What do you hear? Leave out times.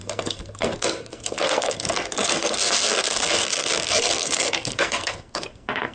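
Plastic packaging crinkling and crackling as it is handled and pulled off a toy action figure, with scattered clicks of handling.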